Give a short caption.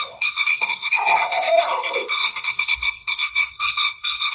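Rubber squeaky chicken dog toy squeezed over and over in quick succession, a high squealing squeak that pulses rapidly with a few short breaks.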